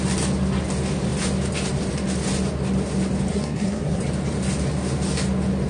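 Steady low hum of a running window air conditioner, with faint rustles of silk saree fabric being handled close to a clip-on microphone.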